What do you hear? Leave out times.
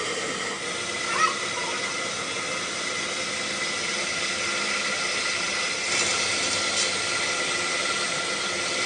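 Stone block-cutting machine running steadily with its water spray hissing, a continuous mechanical hum with a few held tones.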